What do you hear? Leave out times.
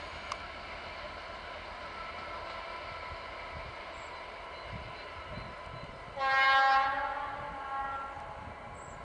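Diesel locomotives passing at close range.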